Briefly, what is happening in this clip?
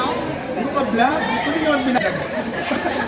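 Chatter only: several people talking over one another.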